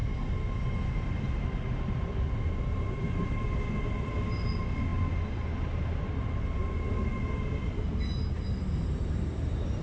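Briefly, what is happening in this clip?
GWR Class 800 train (800 316) moving along the platform close by, a continuous rumble with steady hum tones.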